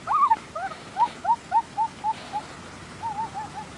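A bird calling: a run of short hooting notes, about four a second, that fades out, then a quick group of four hoots near the end.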